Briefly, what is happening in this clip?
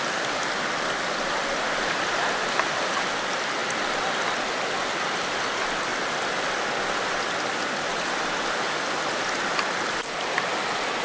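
Flooded river rushing over rocky rapids.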